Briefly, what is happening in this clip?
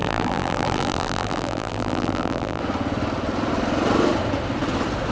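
Yamaha XT 600's single-cylinder four-stroke engine running under way in town traffic, its note changing with the throttle, over steady road and wind noise.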